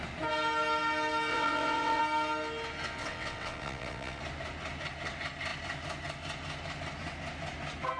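An Indian Railways diesel locomotive's multi-note horn sounds a blast of about two and a half seconds, then sounds again near the end, over the low, steady rumble of the departing passenger train.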